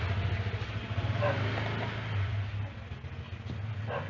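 A motor vehicle's engine hum that fades as it moves away.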